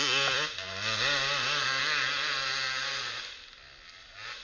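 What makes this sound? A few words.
motorcycle engine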